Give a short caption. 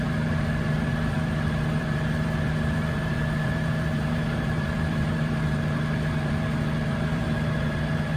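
1962 Hiller UH-12E helicopter in steady cruise flight, its Lycoming VO-540 six-cylinder piston engine and rotor heard from inside the cockpit. The result is an unchanging drone with a few held tones.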